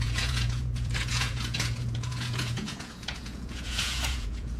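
Hands pressing and turning pieces of fish in a plate of flour, making soft rustling and patting sounds on the paper plate. A low steady hum underneath stops about two and a half seconds in.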